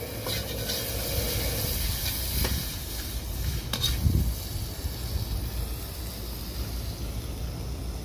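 Chicken gizzards frying in a pan: a steady sizzling hiss, with a few short clicks.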